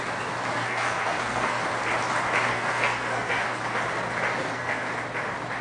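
Audience of a few dozen people applauding, a dense patter of hand claps that eases off near the end.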